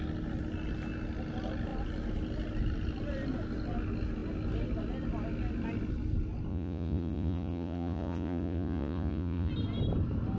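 A boat engine running steadily with a constant low hum, with people talking faintly in the background.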